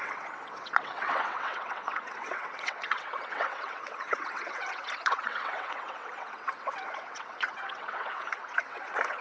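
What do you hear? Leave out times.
Kayak paddle strokes in calm water: the blades dip and pull.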